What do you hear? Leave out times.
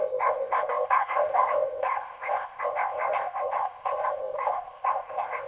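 A pack of beagles baying as they run a rabbit's track, with quick, repeated bays from several dogs overlapping.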